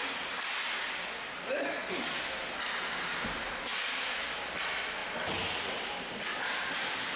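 Ice hockey skate blades scraping and carving the ice in repeated hissing strokes, with a low thud about three seconds in.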